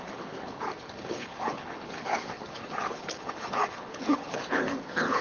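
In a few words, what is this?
puppy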